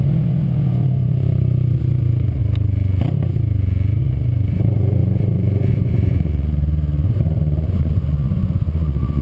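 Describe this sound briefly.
Kawasaki ER-6n's parallel-twin engine through a WR aftermarket exhaust.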